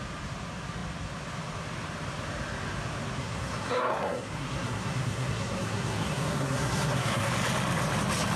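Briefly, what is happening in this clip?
A freight train's diesel locomotives approach and pass close by.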